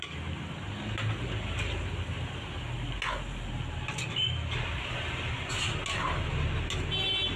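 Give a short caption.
Metal spatula clicking and scraping against a metal wok while vegetables and shrimp are stir-fried, over a low sizzle.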